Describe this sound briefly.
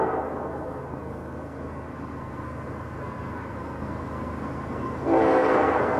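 BNSF diesel locomotive's multi-note air horn sounding a grade-crossing pattern.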